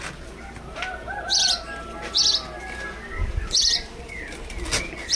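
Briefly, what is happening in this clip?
A small bird chirping again and again.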